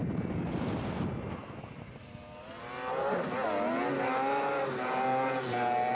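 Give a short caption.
Snowmobile engine held at high revs as the machine skims across open water toward the camera.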